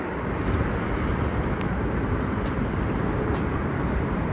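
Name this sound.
ambient noise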